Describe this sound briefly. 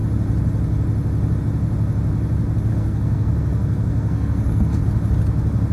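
Semi-truck's diesel engine running at highway cruise with tyre and road noise: a continuous low drone with a steady hum.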